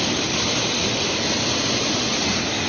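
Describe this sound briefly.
Waterfall pouring into its plunge pool.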